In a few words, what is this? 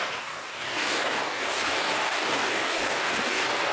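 lake waves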